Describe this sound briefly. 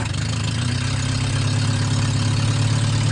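VW Polo 1.0-litre four-cylinder petrol engine idling steadily with green bubble bath in place of engine oil.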